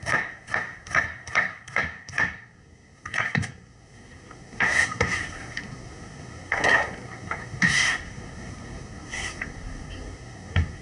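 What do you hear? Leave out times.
Chef's knife chopping an onion on a wooden cutting board.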